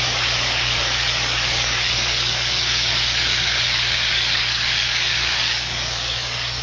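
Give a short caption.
Upholstery extraction tool drawn across a fabric sofa cushion.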